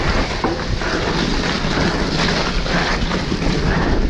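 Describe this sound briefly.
Mountain bike riding over a rocky trail: wind buffeting the camera microphone, with frequent knocks and rattles from tyres striking stones and the bike shaking.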